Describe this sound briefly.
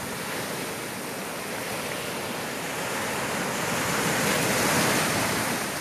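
Rough, stormy sea surf.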